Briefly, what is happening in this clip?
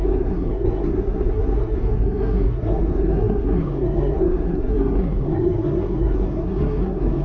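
CFMoto 400NK's parallel-twin engine running at steady cruising speed on the open road.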